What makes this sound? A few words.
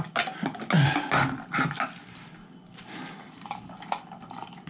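plastic bag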